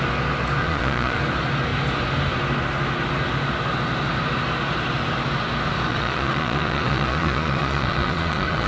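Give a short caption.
A steady low mechanical hum, like a running motor.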